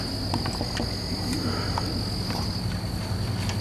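Insects chirring in one steady high-pitched drone, with a few faint clicks.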